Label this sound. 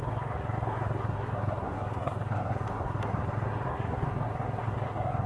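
vehicle engine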